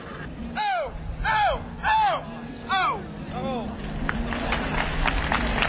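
A man's loud, high-pitched calls: five short shouts that each rise and fall, in about three seconds, commands to a working draft horse. From about four seconds in, crowd applause.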